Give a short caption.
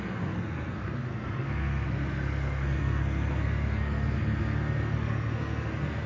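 Scania K380 bus's DC12 06 inline six-cylinder diesel engine running, a steady low drone whose pitch and loudness shift a little a few times.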